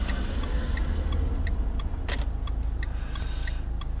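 Steady low rumble of a car's engine and road noise heard inside the cabin while driving, with a faint regular ticking about every two-thirds of a second. There is a sharp click a little past two seconds in and a soft hiss near the end.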